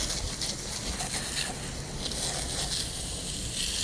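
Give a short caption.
Water spraying from a garden hose's pistol-grip nozzle onto an Exmark walk-behind mower's deck: a steady hiss of spray splashing on the metal and wet pavement.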